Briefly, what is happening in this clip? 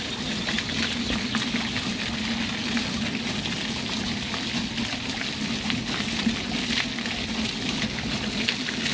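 Ground-level jet fountain: water jets shooting up out of the paving and splashing back onto the wet stones, a steady splashing hiss.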